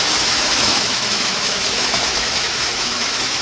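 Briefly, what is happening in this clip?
O-gauge three-rail toy trains running on the layout: a steady rushing rattle of wheels and motors on the track with a low hum underneath.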